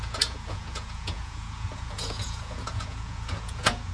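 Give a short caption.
Metal cookware and utensils being handled as breakfast is set up.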